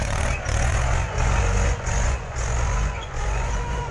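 Mahindra 415 DI tractor's four-cylinder diesel engine running as the tractor drives over heaped paddy straw, treading it to thresh the rice. The engine's low drone rises and falls slightly in loudness every half second or so.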